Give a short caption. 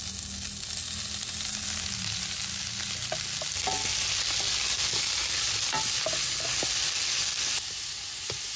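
Shredded vegetables sizzling in hot oil in a steel pan while a wooden spoon stirs them, with occasional scrapes and taps of the spoon against the pan. The sizzle is steady and loud, its level shifting abruptly a few times.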